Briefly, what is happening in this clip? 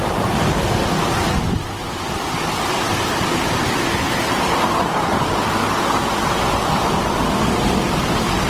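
Water running down a glass water-wall fountain: a steady rushing.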